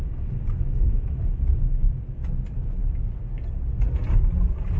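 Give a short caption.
Inside a vehicle driving over a rough dirt track: a low, steady rumble of the ride, with frequent rattles and knocks as it jolts over the ruts.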